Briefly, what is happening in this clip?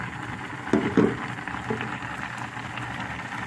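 Butter rice boiling in a stainless steel pot, a steady bubbling hiss as the water cooks down and the rice starts to stick. A wooden spoon stirs it, knocking against the pot a few times.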